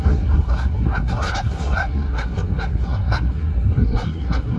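A flock of gulls calling, many short squawks overlapping one another, over a steady low rumble.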